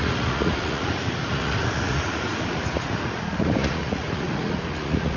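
Honda Winner single-cylinder four-stroke engine running steadily at idle through an aftermarket LeoVince long-can exhaust: an even, low pulsing exhaust note with no revving.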